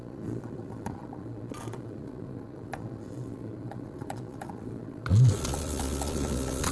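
Vacuum desoldering tool (Pace SOLDR-X-Tractor on its station's pump) at work on a circuit-board pin. The suction cuts off at the start, and a few faint clicks follow while the heated tip rests on the pin. About five seconds in, the pump switches on with a thump and hisses for under two seconds as it sucks the melted solder out of the hole, then stops.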